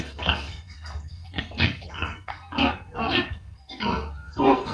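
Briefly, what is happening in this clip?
Several domestic pigs grunting.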